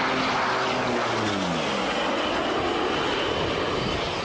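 Lockheed P-3 Orion's four Allison T56 turboprop engines and propellers in a low flypast: a loud roar with a propeller hum whose pitch slides down between about half a second and one and a half seconds in as the aircraft passes and moves away.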